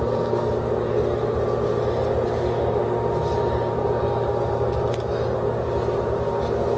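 Schindler 330A hydraulic elevator's pump motor running as the car travels: a steady low hum with a fainter higher tone over an even rush of noise.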